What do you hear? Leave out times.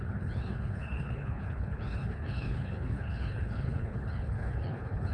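Birds calling at sunrise: many short, high chirps and calls in quick succession, over a steady low rumble.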